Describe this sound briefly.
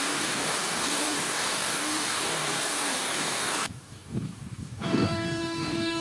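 Heavy rain pouring down in a steady hiss.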